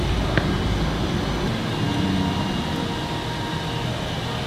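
Claw crane machine running as its claw is lowered toward the prizes: a steady mechanical hum, with a single click about half a second in.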